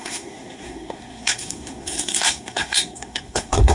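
Sharp plastic clicks and snaps as a white plastic click-measuring thyme dispenser is handled and opened up, a few single clicks then a cluster near the end with a soft low bump.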